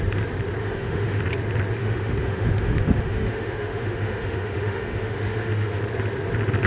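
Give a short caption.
Steady rolling noise of a road bike picked up by a handlebar-mounted camera: tyre and wind noise at riding speed.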